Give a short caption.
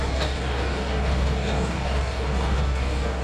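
Case tractor engine running steadily, heard inside its cab.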